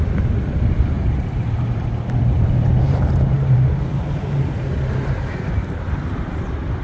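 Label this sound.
car engine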